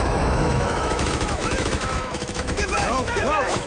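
Rapid automatic rifle fire in a film battle sound mix, in dense runs of shots from about a second in, over a low rumble at the start. Arching, rising-and-falling whistling sounds cut through near the end.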